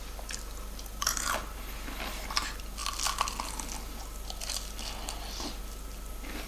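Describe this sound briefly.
Person biting into and chewing KFC fried chicken, the crispy coating crunching in irregular crackles and clicks.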